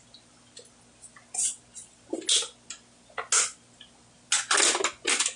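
A person's short, sharp breaths and gasps, in scattered bursts with the loudest about halfway through and a quick run of them near the end, as he reacts to a foul-tasting Bean Boozled jelly bean and swigs water.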